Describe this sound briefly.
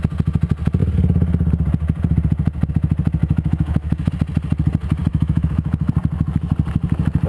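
Honda CR85 big-wheel's 85 cc two-stroke single-cylinder engine running close to the microphone, revving up and down with rapid firing pulses.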